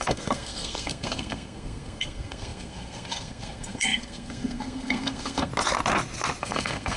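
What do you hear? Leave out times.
A glass jar being handled and folded paper notes taken out of it and unfolded: a few sharp clinks.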